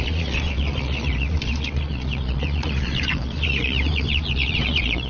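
A brood of young meat-bird chicks peeping, many short falling peeps overlapping continuously. A single faint click comes about two and a half seconds in.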